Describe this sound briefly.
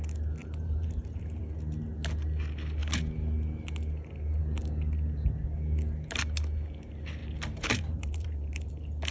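Fox squirrel cracking sunflower seed shells with its teeth: irregular sharp cracks, sometimes several in quick succession, over a steady low hum.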